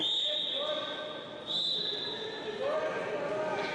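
A shrill, steady high signal sounds twice to stop the bout, first for most of a second and then briefly about one and a half seconds in. Voices talk across the hall around it.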